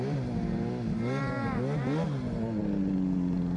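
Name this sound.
snowmobile engine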